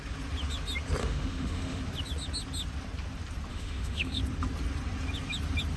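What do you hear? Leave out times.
Young chicks peeping while feeding.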